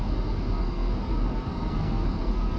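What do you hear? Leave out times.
Steady road and tyre noise with engine drone inside a moving car's cabin, heaviest at the low end and even throughout.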